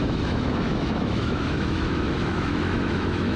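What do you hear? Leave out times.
Orange KTM enduro dirt bike's single-cylinder four-stroke engine running steadily under way.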